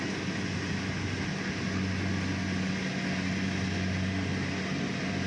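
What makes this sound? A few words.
combine harvester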